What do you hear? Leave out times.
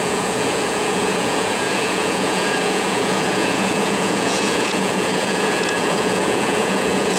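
Freight train of open-top hopper cars rolling steadily past a grade crossing, a continuous rumble and clatter of wheels on rail.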